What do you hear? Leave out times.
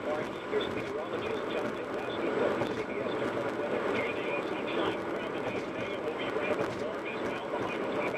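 AM news-radio broadcast audio with a sharp upper cut-off, carrying a steady, indistinct hash of sound with no clear words.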